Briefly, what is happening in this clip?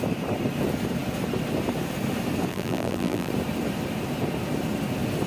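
Steady engine and road noise inside a moving bus, heard from beside the driver's seat.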